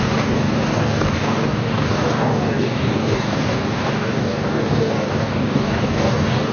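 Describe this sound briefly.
A small engine running steadily, a low even drone, under the wash of water and wind on the microphone.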